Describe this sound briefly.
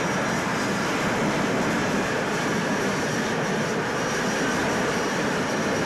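Lockheed Martin F-35B's jet engine and lift fan running loud and steady in hover mode.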